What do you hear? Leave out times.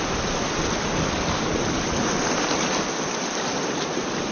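Sea surf washing over a rocky ledge: a steady rushing hiss of breaking waves.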